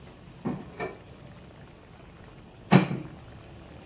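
Jackfruit curry simmering in a wok, a faint, steady bubbling hiss. There are two light knocks about two-thirds of a second and a second in, then a loud, sharp clack near three seconds in.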